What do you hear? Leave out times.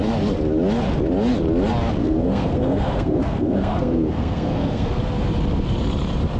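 2016 Beta 300RR dirt bike's two-stroke single-cylinder engine revving hard as the bike is raced, its pitch climbing and dropping over and over.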